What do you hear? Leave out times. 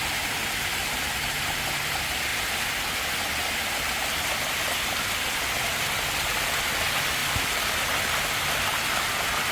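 Small waterfall: water sheeting down a steep rock face, a steady rushing hiss.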